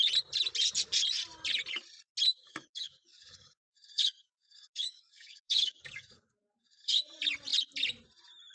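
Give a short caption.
A flock of budgerigars chattering with rapid high chirps.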